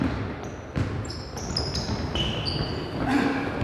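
Basketball dribbled on a hardwood court, with thuds of the ball near the start and about a second in, then a run of short, high-pitched sneaker squeaks on the wooden floor through the second half.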